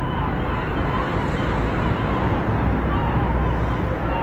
Endoume, Marseille, France - Vallon des Auffes
Seagulls at twilight - ORTF with Okatava mics
By FSS Crew: Clément Lemariey & jérome Noirot- SATIS University of Provence